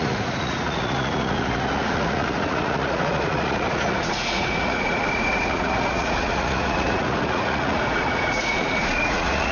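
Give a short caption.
Heavy turbo-diesel truck engine running hard and changing revs off-road, with a high whistle that rises and falls several times. A few short sharp noises cut in now and then.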